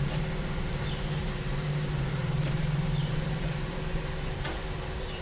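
A motor vehicle engine running, louder in the middle and dropping away about three-quarters through, with a faint steady tone above it. A few light clicks come from components being handled on the circuit board.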